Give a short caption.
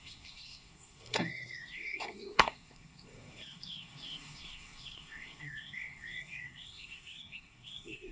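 Small birds chirping and singing.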